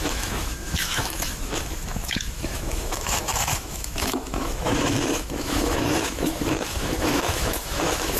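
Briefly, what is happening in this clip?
Close-miked eating: biting into and chewing a soft, green powder-coated cake, with many short wet mouth clicks and smacks.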